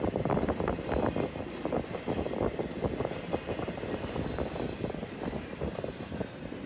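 Double-stack intermodal container well cars rolling past: a steady rumble of steel wheels on the rails, full of rapid, irregular clattering and knocking.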